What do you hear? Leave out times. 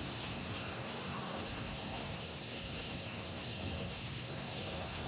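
A steady, high-pitched chorus of insects buzzing in the grass.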